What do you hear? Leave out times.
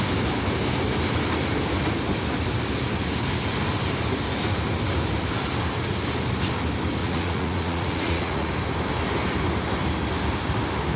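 Freight train of tank cars and hopper cars rolling past at close range: a steady rumble and rattle of steel wheels on rail, with a rhythmic clatter as the wheels cross the rail joints.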